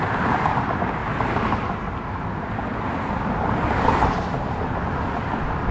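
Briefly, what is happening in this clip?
Traffic on a multi-lane city highway passing close to a curbside recorder.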